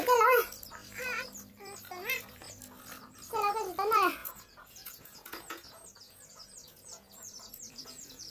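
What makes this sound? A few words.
children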